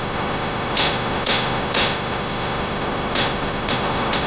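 Dry twigs snapping underfoot as a player walks across the forest floor: sharp clicks at walking pace, about two a second, in two runs of three.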